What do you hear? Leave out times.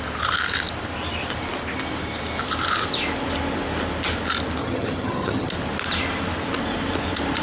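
Biting and chewing crispy double-fried pork: many irregular sharp crunches as the crust breaks between the teeth.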